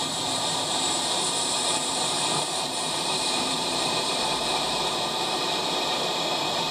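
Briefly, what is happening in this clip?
Steady, even hiss-like noise with a faint hum beneath it, unchanging throughout.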